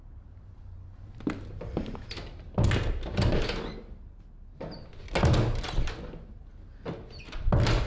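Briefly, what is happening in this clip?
Closet door banging.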